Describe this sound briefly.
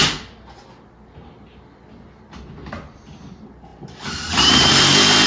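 Cordless drill driving screws into melamine panels in short runs.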